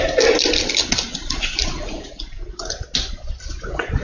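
Crinkling and clicking of plastic communion packaging being worked open by hand close to a microphone. It is louder at the start, then goes on as fainter irregular crackles, with one sharp click about three seconds in.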